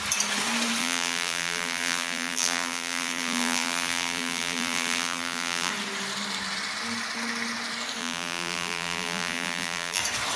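Chicken pieces sizzling in hot oil in a nonstick kadai as they are sautéed for a Bengali chicken-potato-cauliflower kosha, a steady frying hiss, with a few sharp clicks of the wooden spatula against the pan as it stirs.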